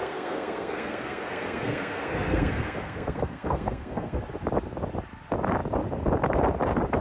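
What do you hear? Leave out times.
Saitama New Shuttle 2020-series rubber-tyred guideway train pulling away from the station, its running noise building with a faint rising whine as it accelerates.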